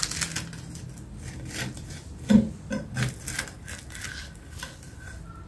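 Metal blade scraping along a baking tray as it is worked under a baked puff pastry pizza, with the crisp pastry crackling. It comes as a string of short, irregular scrapes and crackles.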